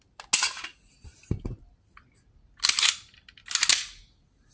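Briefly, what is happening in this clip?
Metallic clacks of a Beretta PX4 Compact pistol's slide and action being worked by hand.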